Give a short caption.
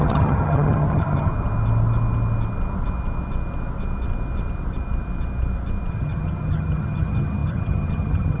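Traffic passing on the highway beside a parked car.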